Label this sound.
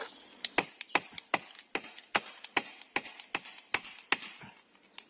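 wood knocking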